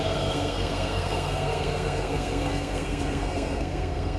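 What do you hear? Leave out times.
Loaded coal hopper cars of a freight train rolling past with a steady rumble and a rapid clicking of wheels over the rail.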